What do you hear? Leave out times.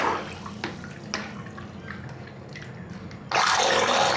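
Small electric motor of a homemade pipe-housed water jet whining steadily, with a brief dip in pitch.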